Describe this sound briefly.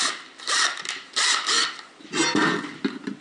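Benchtop drill press motor running steadily while drilling through thin steel plates, with a few short, louder moments as the bit cuts.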